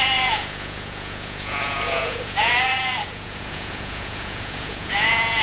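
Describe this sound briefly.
Sheep bleating.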